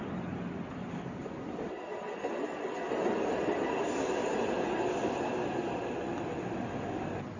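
Train running, heard from inside the carriage: a steady rumbling ride noise that grows brighter and a little louder about two seconds in, with faint steady tones over it.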